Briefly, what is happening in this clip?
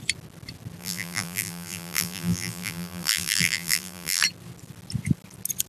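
Metal hand tools and engine parts clicking and clinking against the crankcase of a small two-stroke minibike engine during disassembly: scattered sharp clicks and taps.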